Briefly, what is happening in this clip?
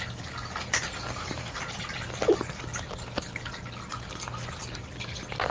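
Adult tabby cat chewing on the rubber nipple of a pet milk nursing bottle instead of sucking on it.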